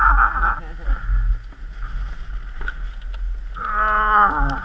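Snowmobile engine idling with a steady low rumble. About four seconds in, a short pitched sound falls in pitch for under a second.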